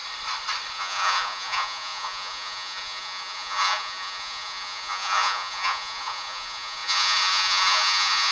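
DCC sound decoder in a stationary model steam locomotive, 'City of Sheffield', playing steam sounds through its small onboard speaker: several short hisses and clanks, then a louder steady hiss starts about seven seconds in.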